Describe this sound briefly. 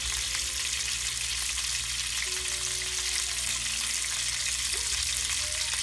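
Ribeye steak frying in hot oil in a cast-iron skillet: a steady sizzle.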